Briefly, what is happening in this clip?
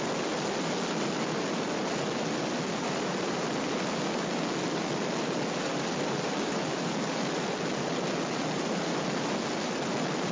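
Piper PA-32's six-cylinder engine and propeller at full takeoff power, mixed with wind rushing over an outside-mounted camera. The result is a loud, steady, even roar through the takeoff roll and climb.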